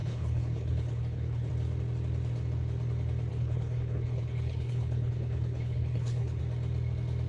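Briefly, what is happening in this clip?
An engine idling steadily nearby, a deep, even hum with a low regular pulse that does not change pitch.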